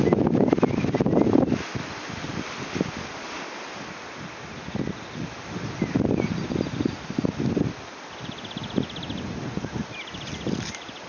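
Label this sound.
wind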